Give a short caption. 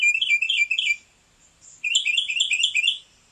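A small bird chirping.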